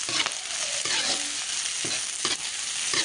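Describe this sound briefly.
Metal ladle stirring and scraping chopped chilies in a steel wok, with irregular clinks and scrapes over the sizzle of the chilies frying in hot oil.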